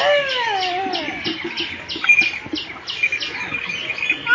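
Hand-milking a water buffalo: milk squirting from the teat into a plastic bucket in short hissing strokes, about four a second. A high, falling call sounds at the start, and a bird chirps in the background.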